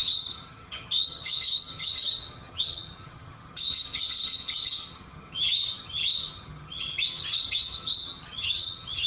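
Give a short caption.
Lutino rosy-faced lovebirds chattering.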